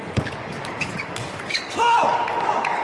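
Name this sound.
table tennis ball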